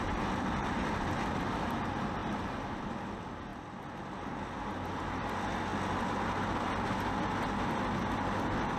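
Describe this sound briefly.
Mercedes Sprinter 316 CDI diesel pickup driving along a road, with steady engine and tyre noise.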